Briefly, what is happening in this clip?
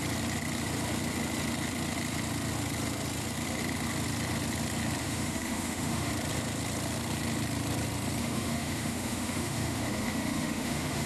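Portable petrol-engined abrasive rail cutter running flat out, its disc grinding steadily through a steel rail.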